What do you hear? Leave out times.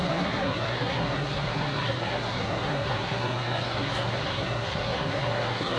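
Compact farm tractor's engine running steadily.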